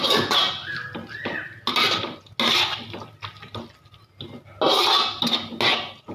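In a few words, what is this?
spatula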